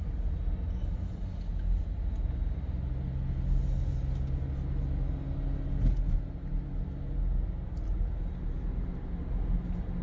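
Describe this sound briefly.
Low, steady rumble of engine and road noise inside a moving car's cabin.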